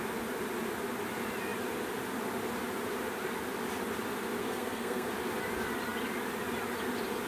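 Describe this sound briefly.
A swarm of honeybees buzzing steadily around a hive box: a dense, even hum of many bees in flight.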